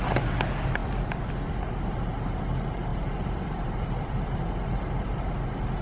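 Steady road and engine noise inside a moving car's cabin, with a few light clicks about half a second in.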